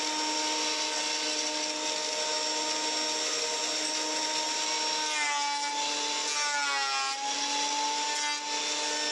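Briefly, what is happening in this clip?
Benchtop thickness planer running, its motor giving a steady high whine over the cutterhead noise.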